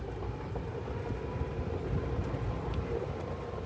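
Electric golf cart driving along: a steady rumble of tyres and body with a thin motor whine that rises slowly in pitch as the cart gains speed.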